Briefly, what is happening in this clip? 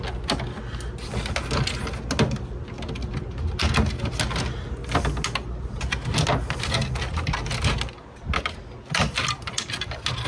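Irregular clicks, taps and knocks of plastic and metal parts being handled and pulled apart while dismantling a DVD player.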